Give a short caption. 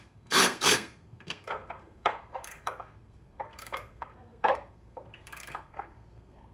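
Ratchet wrench clicking in rapid short strokes.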